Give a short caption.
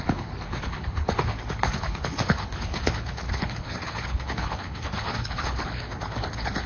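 Hoofbeats of a ridden horse on sand arena footing, a scatter of soft irregular knocks over a low rumble.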